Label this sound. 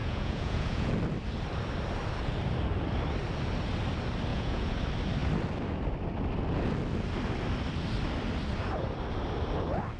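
wind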